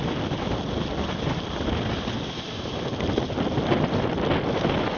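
Strong wind buffeting the microphone: a steady rushing noise that swells and eases a little in gusts.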